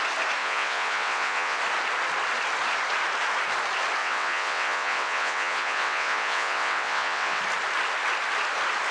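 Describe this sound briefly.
Theatre audience applauding.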